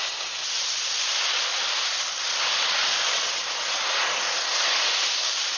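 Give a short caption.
F-16 fighter jet engines idling on the flight line, heard as a steady high whine over a hiss.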